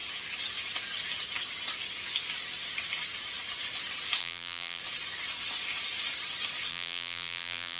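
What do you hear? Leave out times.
Oil-and-flour-coated bonito steaks sizzling on a hot, dry cast-iron grill pan as they are laid in one by one: a steady hiss with a few short, sharper crackles.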